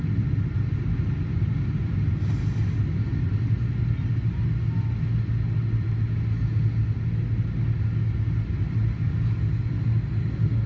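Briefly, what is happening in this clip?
Steady low rumble inside the cabin of a Boeing 777-300ER on descent for landing: engine and airflow noise.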